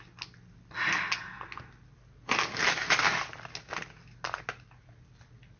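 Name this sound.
plastic packaging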